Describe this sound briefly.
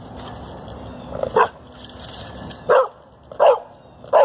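Dogs barking in many short, separate barks in scattered clusters.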